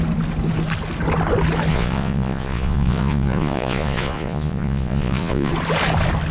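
Kayak paddle strokes and water splashing and lapping against the kayak hull, over a steady low hum. A single sharp, loud knock comes near the end.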